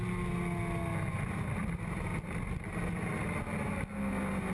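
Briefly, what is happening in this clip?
Sportbike engine at race pace, heard from the bike itself.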